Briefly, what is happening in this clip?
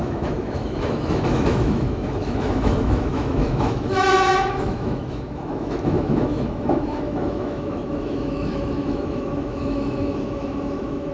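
R142A subway train running between stations, heard from inside the car: a steady rumble with rail clatter.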